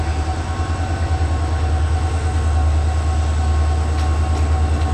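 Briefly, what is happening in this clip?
Renfe class 333 diesel locomotive hauling a container freight train past at speed.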